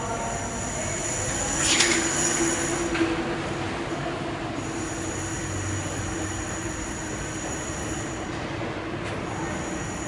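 New York City subway train heard echoing through the pedestrian tunnel: a steady high-pitched wheel squeal over a rumble, with a louder screech sliding down in pitch about one and a half seconds in.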